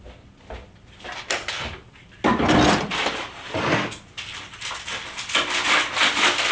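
A bathroom vanity drawer is pulled open and things inside are rummaged through and handled, giving a run of irregular knocks, clatters and rustles that starts faintly about one and a half seconds in and grows louder about a second later.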